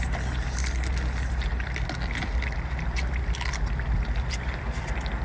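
Cooked lobster shell being bitten and pulled apart while eating: scattered crisp clicks and crunches, over a steady low rumble.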